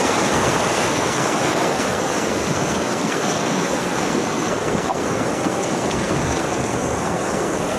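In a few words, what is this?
water slide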